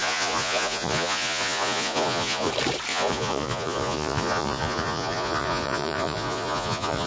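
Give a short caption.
Water gushing from a plastic hose and splashing into a muddy pool, a steady pour.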